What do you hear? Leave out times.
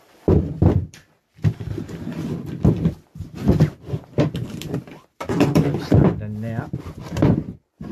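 Wooden boards and a sheet of MDF handled and set down on a wooden workbench: a run of irregular knocks and thuds of wood on wood.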